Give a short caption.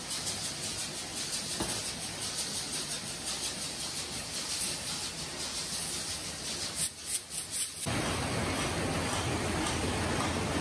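Screw-making machines running, a continuous mechanical clatter and hum of metal-forming machinery.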